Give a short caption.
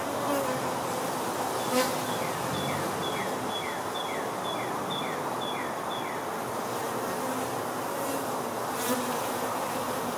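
Honey bees buzzing as they fly around and past their hive, the drone rising and falling as individual bees pass close.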